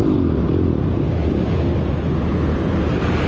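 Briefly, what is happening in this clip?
Pit bike's single-cylinder engine running loud and close, its revs rising and falling again and again as it is ridden.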